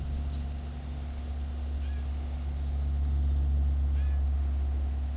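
A steady low hum, with a blue jay's faint short calls twice, about two seconds apart.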